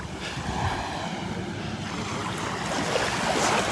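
Steady beach ambience of gentle surf washing on the shore, with light wind on the microphone.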